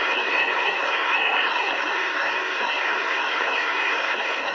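A TG113 mini Bluetooth speaker switched to FM radio mode, playing untuned FM static: a steady, even hiss that comes on abruptly.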